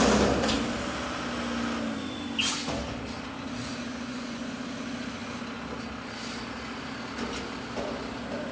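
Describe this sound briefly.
Front-loading garbage truck's engine running and rising and falling in pitch as it works the hydraulic forks, lifting a dumpster over the cab to empty it into the hopper and lowering it again.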